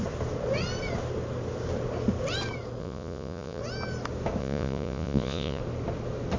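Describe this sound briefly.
Six-week-old Siamese kittens mewing.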